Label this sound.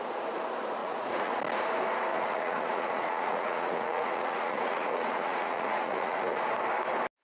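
transit vehicle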